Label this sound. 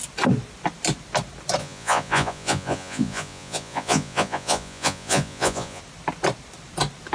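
slime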